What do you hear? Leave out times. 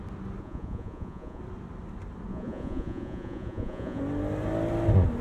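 The 2023 BMW Z4 M40i's turbocharged inline-six accelerating, heard from the open cockpit with the top down.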